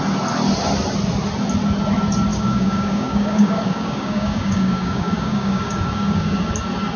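Boeing 737 MAX's CFM LEAP-1B turbofans idling as the airliner taxis, a steady low hum with a thin, steady whine over it.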